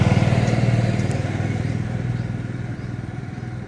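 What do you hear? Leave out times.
A motor vehicle passes.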